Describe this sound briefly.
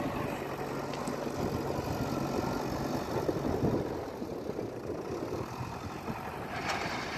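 Diesel engine of a JCB 3DX backhoe loader running and working under load, its note rising and falling.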